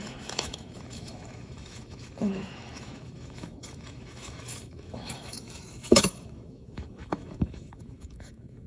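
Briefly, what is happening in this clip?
Items on a breakfast tray being handled and opened: scattered small clicks, rustles and scrapes.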